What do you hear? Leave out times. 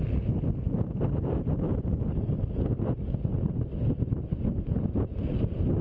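Wind buffeting the microphone of a GoPro Hero on a mountain bike riding down a gravel path, with tyre noise on the gravel and frequent small knocks and rattles from the bike.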